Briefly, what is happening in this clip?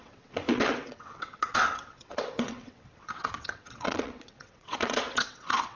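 Close-up biting and chewing of hard, chalky nakumatt chunks: many dry, sharp crunches coming in irregular clusters, with crumbling between bites.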